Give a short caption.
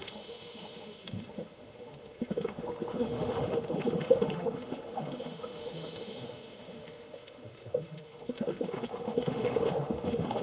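Scuba diver's regulator exhaust bubbles heard underwater.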